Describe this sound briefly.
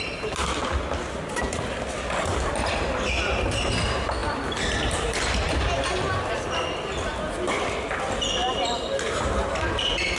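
Badminton play in a large, echoing sports hall: repeated sharp racket strikes on shuttlecocks and footfalls on the hall floor, over indistinct background voices.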